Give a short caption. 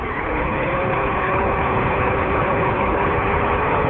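DJI FPV drone's motors and propellers whining, several pitches at once.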